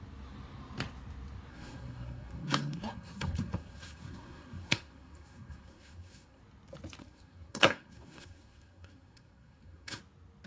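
Paper leaflets and packaging being handled on a wooden workbench: rustling, with scattered sharp clicks and knocks, the loudest about seven and a half seconds in.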